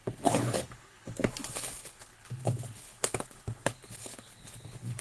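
Trading cards and cardboard packaging being handled on a desk: scattered sharp clicks and taps with brief rustles, over a low background hum.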